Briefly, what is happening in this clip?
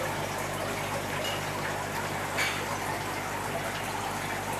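Aquarium filtration running in fish tanks.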